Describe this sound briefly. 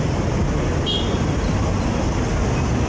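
Steady street traffic: a continuous low rumble of passing cars' engines and tyres.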